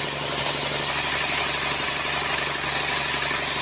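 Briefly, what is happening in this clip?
Band sawmill cutting lengthwise through a trembesi log: a steady motor hum under the dense hiss of the blade in the wood.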